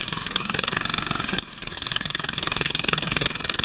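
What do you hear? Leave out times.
Case garden tractor's engine running hard while racing on a dirt track.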